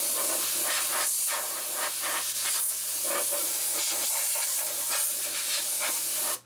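Can of compressed air blowing a steady hiss into an empty wooden cuckoo clock case to dust it out. The spray stops abruptly near the end.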